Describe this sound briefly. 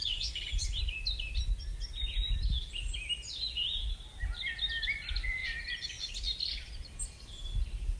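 Songbirds singing in the dawn chorus.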